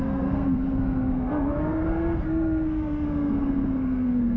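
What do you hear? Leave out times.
Honda CBR600RR inline-four engine running under way, heard from the rider's position with steady wind rush.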